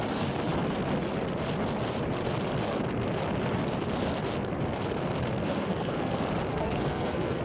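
Strong wind of about 10 to 11 m/s blowing on the microphone, a loud, steady rush of noise.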